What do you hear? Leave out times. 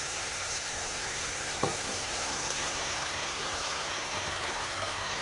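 Chicken mince and capsicum sauce sizzling steadily in a frying pan on the stove.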